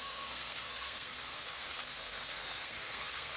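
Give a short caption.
Handheld hot-air plastic welder blowing steadily, a constant hiss from its nozzle as it heat-welds TPO roofing membrane.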